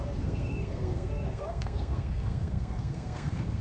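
Steady wind rumble buffeting the microphone, with faint voices in the distance, too far off to make out words.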